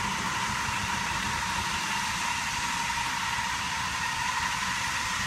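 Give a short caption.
Small farm tractor's engine running steadily while pulling a mini round baler, with a steady high whine above the engine rumble.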